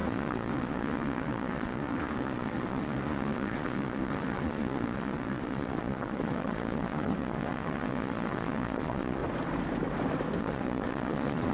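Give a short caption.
Steady low rumble of a vehicle rolling along a gravel dirt road, with small scattered crackles and pops from stones under the tyres.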